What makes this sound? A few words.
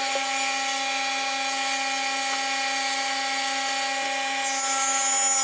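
table saw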